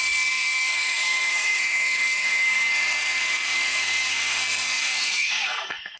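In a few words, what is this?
circular saw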